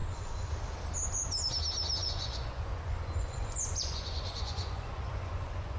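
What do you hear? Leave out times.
Songbirds singing, faint.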